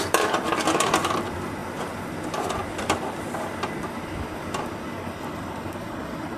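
Hands handling cables and plugs on a bare TV chassis: a cluster of rustles and clicks about half a second to a second in, then a few single clicks, over a steady background hiss.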